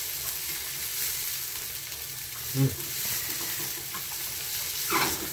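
Food sizzling steadily as it fries in a pan.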